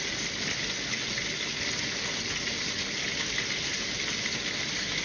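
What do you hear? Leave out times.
Small whole fish deep-frying in hot oil in a wok: a steady, dense crackling sizzle of bubbling oil.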